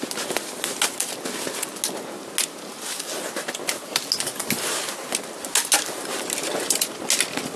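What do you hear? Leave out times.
Small twig fire burning and crackling.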